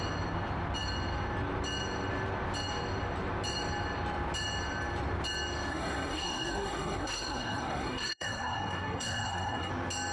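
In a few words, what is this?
train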